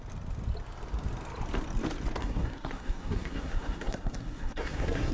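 2021 Santa Cruz 5010 full-suspension mountain bike riding fast down a rocky dirt trail. Tyres roll over the dirt under a steady low rumble, with scattered sharp clicks and knocks from the bike rattling over rocks.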